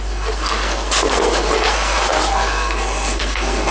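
Rustling and light knocks of cardboard-packed table fireworks being handled and taken out of a cardboard carton, with the loudest cluster of knocks a little over a second in and a few scattered clicks later.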